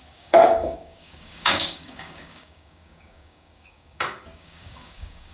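Three short, sharp sounds in a small bathroom: the loudest just under half a second in, fading over about half a second, a hissier one about one and a half seconds in, and a weaker one about four seconds in.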